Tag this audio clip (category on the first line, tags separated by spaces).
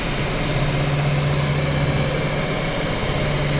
Sound effects > Other mechanisms, engines, machines
3D-Printer Machine Manufacturing